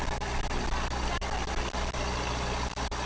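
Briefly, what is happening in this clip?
Boat engine running steadily under way, its drive belt newly replaced.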